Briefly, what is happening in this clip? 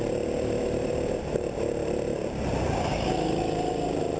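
Rental go-kart's small engine running hard through a lap, its pitch sagging and climbing again several times as the throttle is lifted for corners and opened on the straights.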